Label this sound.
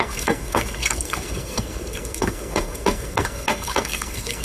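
stick on bamboo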